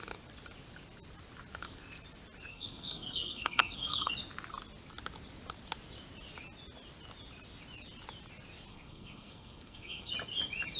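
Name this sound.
songbird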